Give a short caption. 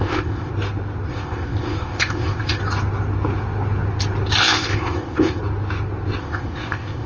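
Crisp bites and chewing of a wax apple (makopa), heard close up: quiet mouth clicks throughout, with four louder crunches spread through.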